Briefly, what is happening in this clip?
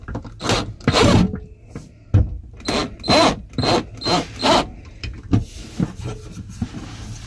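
Cordless Chicago Electric drill driving a toilet paper holder's mounting screw in several short runs, its motor whining briefly each time, with sharp knocks and clicks in between.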